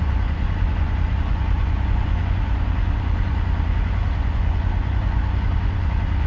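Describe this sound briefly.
Motorcycle engine running steadily, a continuous low rumble that does not rise or fall.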